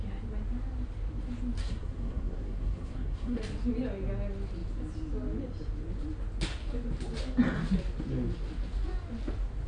cologne, herzogstrasse, sex shop
kunden im sex shop, nachmittags, gedämpfte aber amüsierte unterhaltungen, im hintergrund o-töne aus einem film (non sex)
soundmap nrw:
social ambiences/ listen to the people - in & outdoor nearfield recordings
3 August 2008